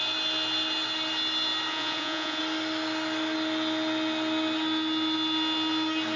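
Makita router spindle on a mostly 3D-printed CNC machine (MPCNC) running steadily while its bit cuts a square test block out of a wooden board: a steady motor whine over continuous cutting noise.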